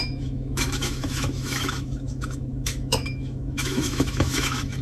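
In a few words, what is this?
plastic bag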